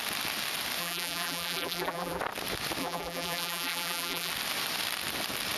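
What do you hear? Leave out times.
A river in flash flood: a steady, loud rush of fast, muddy water pouring over a boulder-strewn bed.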